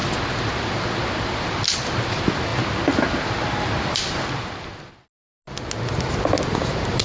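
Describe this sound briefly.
A few sharp snaps and clicks over a steady outdoor background noise while a campfire is being lit.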